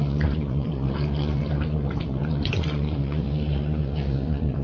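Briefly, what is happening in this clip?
Water lapping and dripping against the concrete pier and its pilings, small faint ticks over a steady low rumble and hum.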